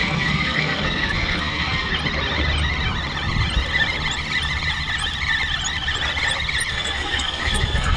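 Spinning reel's drag squealing steadily while a hooked fish pulls line against it, its pitch wavering.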